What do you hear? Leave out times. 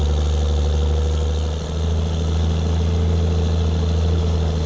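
Ford TW25's turbocharged six-cylinder diesel, heard from right by its upright exhaust stack.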